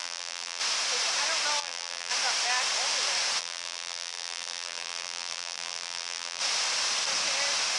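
Waterfall pouring steadily: a continuous, even hiss of falling water.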